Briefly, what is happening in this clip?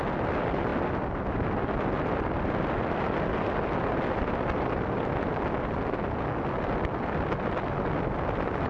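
Wind rushing over the microphone of an RC plane's onboard camera in flight.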